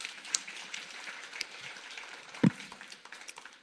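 Scattered applause from a congregation, with a single thump about two and a half seconds in.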